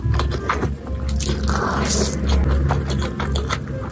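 Close-miked chewing of a large mouthful of stir-fried noodles: wet mouth noises with many small clicks and smacks.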